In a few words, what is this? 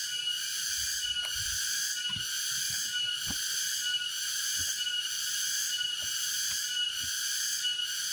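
insects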